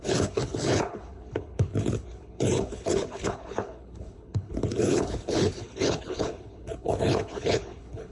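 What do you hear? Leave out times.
Kitchen knife slicing a half head of cabbage into thin shreds on a plastic cutting board: crisp cuts with knocks of the blade on the board. The first few strokes are scattered.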